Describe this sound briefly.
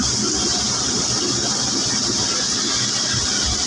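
Steady high hiss of room ambience, with faint soft rustling as kittens squirm and nurse against their mother cat on a blanket.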